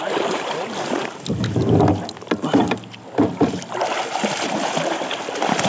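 Water splashing and sloshing as a hooked salmon thrashes at the surface beside a raft, with two sharp knocks a little after two and a half seconds in.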